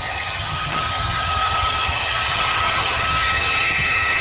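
Electric blender motor running steadily with a constant whirring hum while grinding peas, growing a little louder and hissier near the end.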